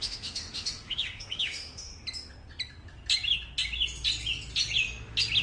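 Caged long-tailed shrike (cendet) calling in a string of short, sharp down-slurred chirps, with a brief pause around the middle and then about two a second.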